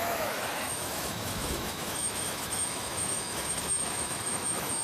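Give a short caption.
DIY gas turbine jet engine on a go-kart running at full power, reaching 3.5 bar of boost: a loud roar with a steady high whine.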